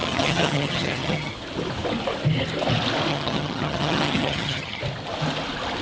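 Wind gusting on the microphone over the wash of choppy sea water around an open boat.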